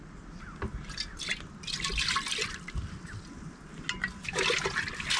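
Water trickling and splashing in uneven bursts, with a few sharp clicks.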